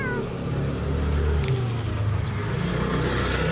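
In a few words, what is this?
cat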